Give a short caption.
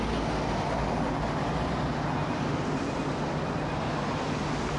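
A jet airliner's engines rumbling as it flies over.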